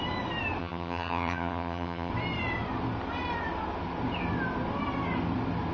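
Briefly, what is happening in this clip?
A cat meowing.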